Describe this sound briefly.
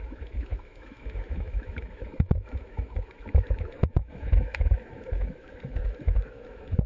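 Underwater sound picked up by a camera held below the surface while snorkeling.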